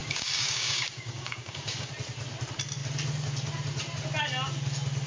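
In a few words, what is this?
cordless drill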